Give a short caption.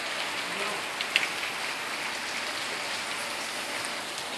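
Steady rain falling and hissing on surfaces, with a few sharp taps of drops.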